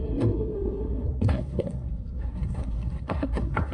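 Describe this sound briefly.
Tools being handled: a Snap-on tool chest drawer pulled open and a chrome socket lifted out of a plastic socket-set case, giving scattered clicks and knocks.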